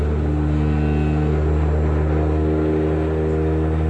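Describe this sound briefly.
Electric external shutter vibrator clamped to steel concrete formwork, running with a loud, steady low hum.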